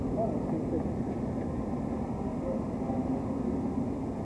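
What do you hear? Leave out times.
Street ambience: a steady mix of town traffic and distant voices.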